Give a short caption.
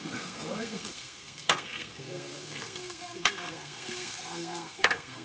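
Sliced onions sizzling in hot oil in a large kadai, stirred with a long metal ladle that clanks sharply against the pan a few times.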